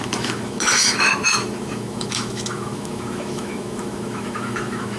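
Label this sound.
spoon and bowl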